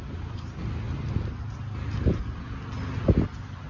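Steady low rumble of road traffic, with wind buffeting the microphone. Two short low thumps come about two and three seconds in, the second the louder.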